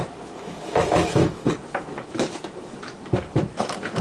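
Knocks and clatters of an IMG Stage Line MPX-204E DJ mixer's metal case being shifted and set down on a cloth-covered bench, with its power cable knocking about. The loudest knocks come just after a second in, with more near the end.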